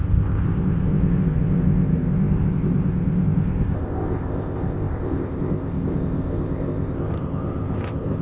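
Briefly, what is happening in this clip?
Yamaha R15 V3's 155 cc single-cylinder engine running at high revs under full throttle, its note slowly climbing as the bike accelerates.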